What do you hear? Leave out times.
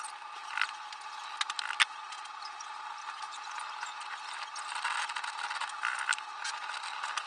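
Stiff-bristled brush scrubbing over a paper stencil on a steel axe head.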